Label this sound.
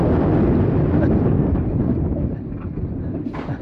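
roller coaster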